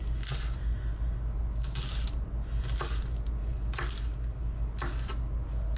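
Kitchen knife chopping cilantro on a wooden cutting board: single sharp knocks of the blade on the wood, about one a second, over a steady low hum.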